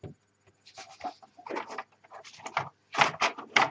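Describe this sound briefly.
Handling noise from a Honeywell Micro Switch keyboard's case being shifted and turned over on a cutting mat: irregular scraping and knocking that comes in clusters with short pauses.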